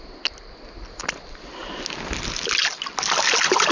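A couple of light clicks, then splashing and sloshing in shallow creek water as a hand-held trout is let go into the stream. The splashing starts a little over halfway through.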